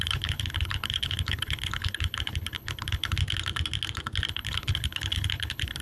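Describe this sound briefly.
Fast, continuous typing on a Voice65 65% mechanical keyboard fitted with stock, factory-lubed JWK Queen switches on 60 g springs in an aluminium plate, under GMK keycaps. The key clicks run almost unbroken.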